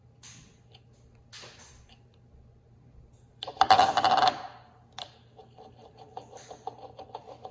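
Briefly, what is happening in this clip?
A glass tumbler spinning on its base on a granite countertop, rattling fast with a ringing tone, after a parrot pushes it with its beak.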